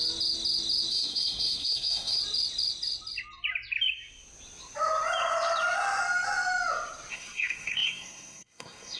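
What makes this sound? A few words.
crickets, rooster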